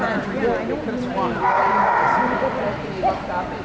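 Overlapping chatter of many people echoing in a large indoor hall, with a dog barking loudly in a burst about one and a half seconds in.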